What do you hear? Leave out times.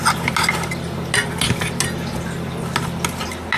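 Metal spoon clinking and scraping against a steel mixing bowl and a nonstick metal muffin tin in many short irregular knocks as ground-meat mix is scooped and pressed into the cups, over a faint steady low hum.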